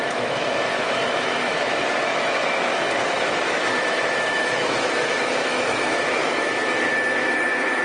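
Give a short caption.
Model trains running on the layout: a steady rolling noise of wheels on the track and locomotive motors, with a few faint steady whining tones over it.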